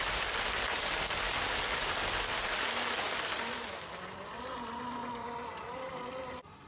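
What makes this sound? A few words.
rain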